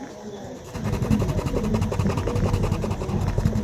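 Wax crayon scribbling on paper, colouring in a small square with rapid back-and-forth strokes that start about a second in.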